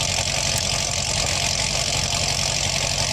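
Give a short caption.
2009 Corvette C6's 6.2-litre LS3 V8 idling steadily and loud through LG Motorsports long-tube headers with the X-pipe deleted into the factory cat-back exhaust.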